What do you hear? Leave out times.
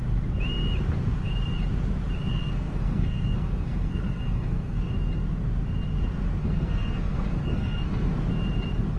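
An Iveco HGV's reversing alarm beeping as the truck backs up, a steady train of short beeps all on one high pitch, heard from inside the cab over the low rumble of the truck's diesel engine.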